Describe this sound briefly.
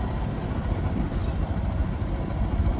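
A motor vehicle engine running steadily with road noise, a low rumble throughout.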